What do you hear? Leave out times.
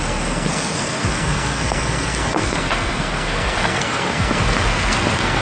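Steady hiss and patter of heavy, wet snow falling, with scattered light ticks of flakes striking.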